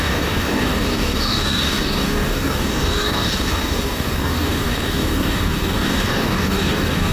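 Small commuter motorcycle engine running at steady road speed in traffic, heard as a constant low rumble from the bike itself.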